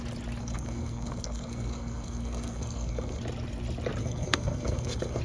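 Water pouring and trickling steadily from a pond filter box outlet into the pond, over a faint steady hum, with a few light clicks in the second half.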